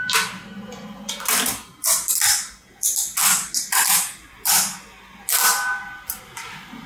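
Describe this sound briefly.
Mini magnetic balls clicking and clattering together as they are handled, a sheet peeled off a cube and clumps pressed together: a string of about ten sharp clicks and short rattles, irregularly spaced.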